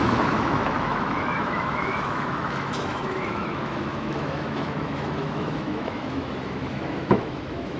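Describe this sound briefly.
Street traffic: motor vehicles running by.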